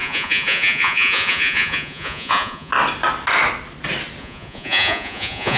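Eggs being beaten with a fork in a ceramic bowl: quick, even clicks of metal against the bowl, about six a second, stopping about two seconds in. A few separate clinks of utensils against bowls follow.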